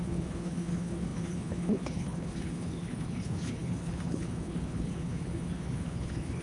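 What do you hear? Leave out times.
Forest insects chirping steadily: an even high shrill.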